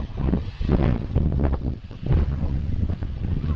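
Wind buffeting the microphone: a loud, gusting low rumble that rises and falls unevenly.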